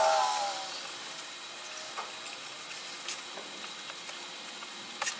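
Bar clamps being adjusted and tightened on a glued-up wooden drawer: a few light, scattered clicks and taps over a steady hiss. Right at the start a short falling tone fades out within about a second.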